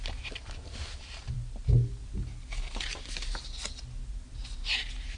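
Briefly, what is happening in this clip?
Cardboard album digipack and its small paper photo book being handled.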